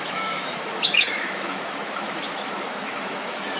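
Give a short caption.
Steady rural outdoor ambience, an even hiss.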